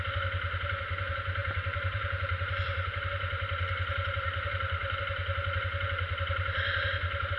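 Motorcycle engine idling steadily at a standstill, a low even pulse.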